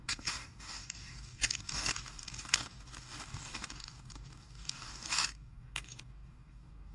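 Dry sticks and dead leaves scraping and crackling against the camera as it is pushed through a dense thicket, in irregular bursts of rustling with a few sharp cracks.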